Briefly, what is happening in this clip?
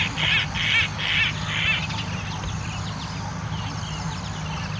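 Early-morning bird chorus of several species in the African bushveld.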